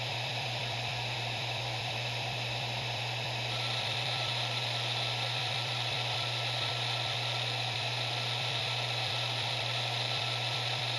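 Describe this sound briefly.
Maxtor MaXLine Plus II 7Y250M0 7200 RPM hard drive spinning, a steady whir over a low hum.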